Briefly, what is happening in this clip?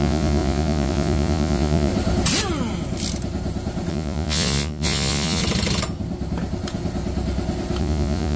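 Yamaha Ray ZR scooter's single-cylinder engine running steadily with its CVT cover off, belt and variator exposed.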